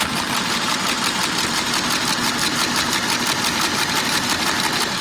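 Small portable electric sewing machine running and stitching without a break, with a fast, even stitching rhythm, stopping just before the end.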